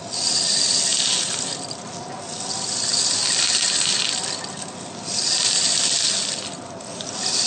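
Homemade rain stick, a cardboard tissue-paper roll pierced with toothpicks, tipped end over end so that its small grains trickle down over the toothpicks in a rain-like hiss. It runs in four pours, each swelling and fading over a second or two as the tube is turned over again.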